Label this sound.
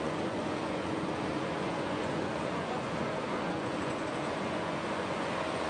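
reversing alarm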